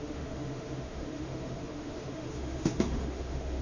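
Steady kitchen hiss and hum from the pans on the cooktop, with two quick clanks of a metal spoon against a pan about three seconds in as fried potato cubes are scooped from the frying pan into the stew pot.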